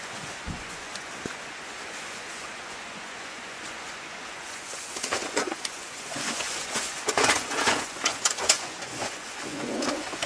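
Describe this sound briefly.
Camping gear being loaded into an SUV's cargo area.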